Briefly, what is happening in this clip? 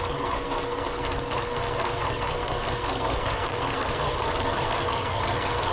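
Domestic sewing machine fitted with a walking foot, running at a steady fast stitch as it machine-quilts straight lines through fabric and foam interfacing.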